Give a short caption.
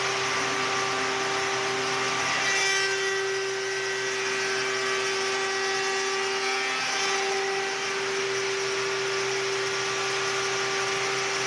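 A Unique door-making shaper running steadily: a constant machine hum with a strong steady tone over a hiss as a wooden door panel is run along the arched template guide to shape its arched edge.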